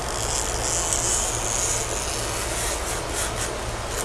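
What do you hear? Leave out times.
Utility knife blade drawn along a screen track channel, slicing off the excess screen mesh: a steady scraping rasp.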